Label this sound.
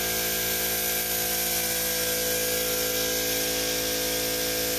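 spray gun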